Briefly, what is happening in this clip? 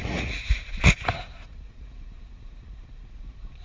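Rubbing and clicking from a dog-worn action camera as the dog shifts about on a vehicle's rubber floor mat.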